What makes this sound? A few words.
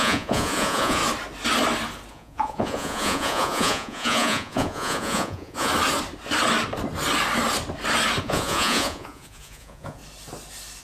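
hand plane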